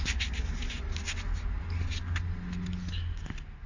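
Hands handling a greasy steering-rack slide and its O-ring on a cloth rag: rubbing, scraping and small clicks, thickest in the first second and a half, over a steady low hum.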